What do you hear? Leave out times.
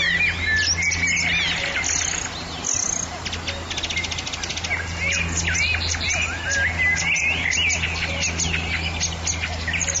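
Several small birds chirping and singing over one another.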